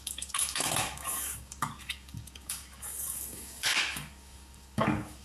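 Plastic ketchup squeeze bottle squirting into a small bowl, then handled and set down on a stone countertop: a scatter of short clicks and knocks.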